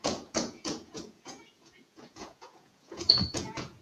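A rubber punch balloon on an elastic band being batted repeatedly, quick hollow taps about three a second that slow and fade out about one and a half seconds in, then a few louder knocks near the end.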